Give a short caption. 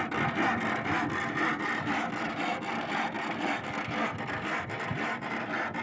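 An iron bar rubbed rapidly back and forth against a wooden stake driven into the tidal flat. This is a continuous rasping rub that sends vibrations into the sand to drive sea worms (sasing) out of their burrows.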